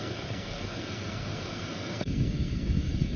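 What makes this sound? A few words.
campfire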